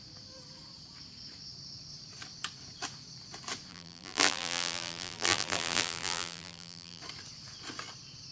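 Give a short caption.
Egrek (long-pole sickle) cutting an oil palm fruit bunch off the palm: a few knocks.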